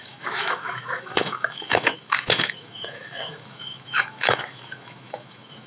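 Dry firewood sticks being broken up for a small campfire: a series of sharp cracks and snaps, four of them loud, with softer rustling of the wood being handled between them.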